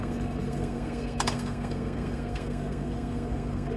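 A few faint, light clicks and taps from craft supplies being handled on a desk, the sharpest about one and a half seconds in, over a steady low hum.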